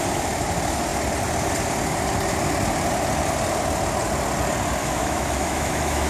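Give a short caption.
Street traffic at a city junction.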